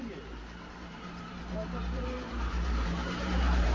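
A motor vehicle engine running close by with a low, steady hum that grows louder toward the end.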